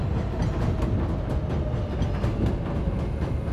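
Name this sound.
subway train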